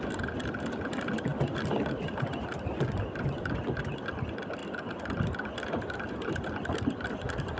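A boat's engine idling steadily, with wind and choppy water noise on the microphone.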